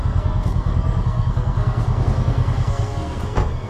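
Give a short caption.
Honda motorcycle engine idling with an even low pulse.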